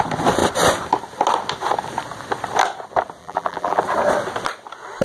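Plastic clicks and knocks of a Nerf blaster being handled, irregular, with two louder snaps: one about three seconds in and one near the end.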